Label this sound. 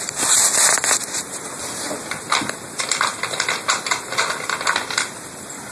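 pet feeder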